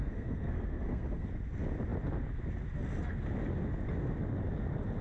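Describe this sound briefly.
Wind buffeting the microphone over the steady rush of water along the hull of a heeled sailboat under sail.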